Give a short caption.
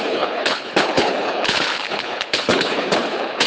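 Two 16-shot consumer fireworks batteries (cakes) firing.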